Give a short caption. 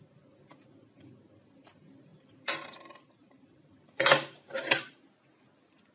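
Small steel parts handled on a laminate board.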